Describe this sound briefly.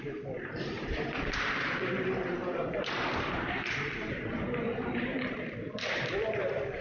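Steel pétanque boules landing on a gravel court and knocking against one another: a few sharp metallic clacks.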